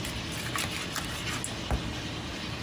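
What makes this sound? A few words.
mixing bowl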